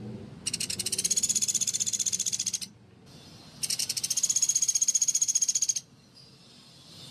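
Sunda pygmy woodpecker (pelatuk beras) giving two rapid, high trills of about two seconds each, about a second apart, with the tail end of an earlier trill right at the start.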